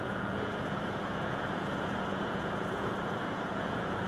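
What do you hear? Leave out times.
Bus engines running inside a bus interchange, with a steady drone and a constant low hum.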